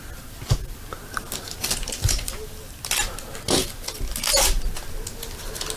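Foil trading-card pack wrapper crinkling and tearing as it is peeled open and the cards are slid out, in short irregular crackles with a louder crinkling stretch about four and a half seconds in.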